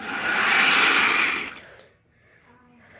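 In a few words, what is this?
handling noise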